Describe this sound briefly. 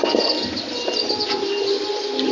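Fresh fish being handled and shifted by hand in a styrofoam box, giving a few soft knocks and slaps.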